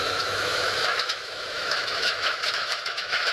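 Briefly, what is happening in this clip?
Demolition excavator running with a steady engine drone and hydraulic whine.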